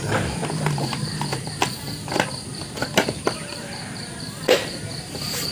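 Sharp plastic clicks and knocks as the top cover of a Stihl MS 310 chainsaw is fitted and pressed into place, the loudest knock coming about three-quarters of the way through. Insects chirp steadily in the background.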